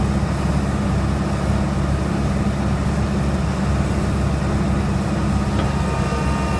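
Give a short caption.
Diesel excavator engines running steadily with a deep, even drone.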